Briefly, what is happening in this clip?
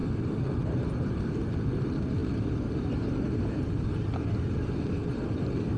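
Street ambience of a city walk: a steady low rumble with no distinct events.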